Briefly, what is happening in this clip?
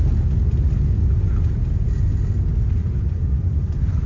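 Airbus A330-300 cabin noise on landing: a steady low engine and airflow rumble.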